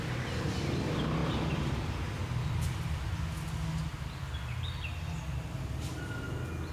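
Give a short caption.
Outdoor beach ambience.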